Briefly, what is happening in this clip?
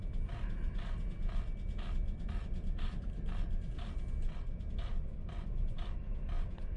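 Steady low drone of a ship's engines and machinery, with frequent short clicks over it.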